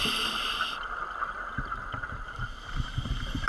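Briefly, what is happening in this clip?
Scuba diver breathing through a regulator underwater.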